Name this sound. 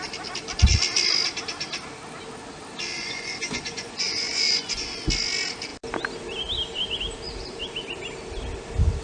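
insects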